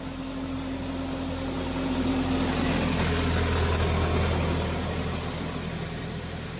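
A motor vehicle passing by: a steady engine hum that swells to its loudest about halfway through and then fades.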